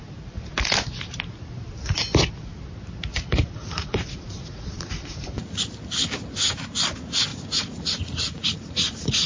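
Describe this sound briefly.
Brush pen faintly scratching across notebook paper.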